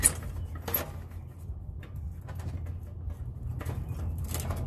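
Small metal clicks and taps from fitting a slotted retainer piece onto a gas grill's valve manifold: two sharp clicks under a second apart near the start, then a few fainter taps later on, over a low steady hum.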